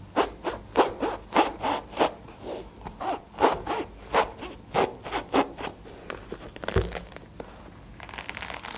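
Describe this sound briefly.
A small kitchen knife sawing through the thick rind of a pomelo.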